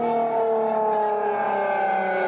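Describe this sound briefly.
DJ set playing through a concert PA.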